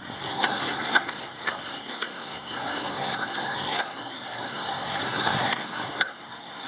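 Hand-cranked vegetable spiralizer being turned: a steady grinding with repeated clicks as the blade cuts a vegetable into noodles.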